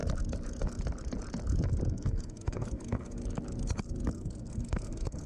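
A boat engine running at idle, a steady low rumble, with scattered sharp clicks and knocks on deck.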